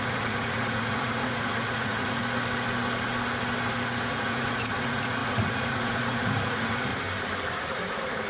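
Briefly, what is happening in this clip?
Metal lathe running with a steady hum, its chuck spinning an LED light bulb while a parting tool cuts through the bulb's plastic housing.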